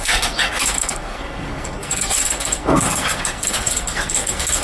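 Handling noise from a new boat fishing rod being turned in the hands: rustling and scraping in short, irregular bursts, with a few light clicks near the start.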